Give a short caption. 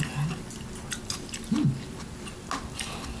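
A person eating at a table: quiet chewing and small clicks of a bowl and utensils.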